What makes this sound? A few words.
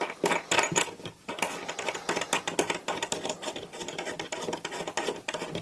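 coax connector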